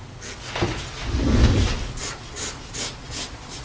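Graphite pencil drawing on sketch paper: a run of short, faint strokes repeated evenly as sketch lines are gone over and firmed up. A soft low sound swells briefly about one and a half seconds in.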